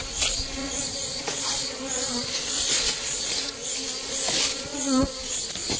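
Honeybees ('italiana', Africanized honeybees) buzzing steadily around their broken-open comb in a hollow stump, stirred up by the honey harvest. One bee flies close, a wavering louder hum about four and a half seconds in.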